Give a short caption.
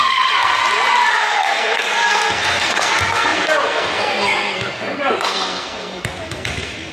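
A volleyball rally in an echoing gym: players calling and spectators shouting and cheering, with the ball's hits and bounces coming through as sharp thuds.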